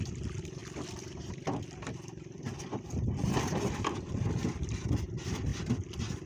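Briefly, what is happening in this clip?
Wind buffeting the microphone, with water slapping against a small wooden outrigger boat, in uneven gusts. A faint steady hum runs underneath, with a few light knocks.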